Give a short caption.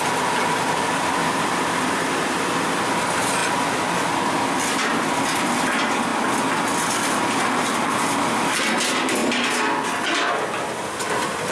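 Twinned 1985 Carrier 58GP gas-fired furnaces running with both burners lit and the blowers on: a steady rush of air with a faint steady tone, broken by scattered clicks and knocks.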